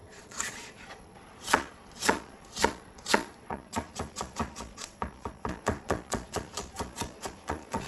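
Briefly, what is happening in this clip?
Chef's knife chopping vegetables on a plastic cutting board.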